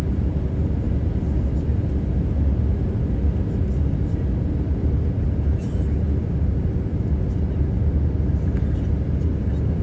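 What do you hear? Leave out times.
Jet airliner cabin noise at a window seat: a steady low rumble of engines and airflow.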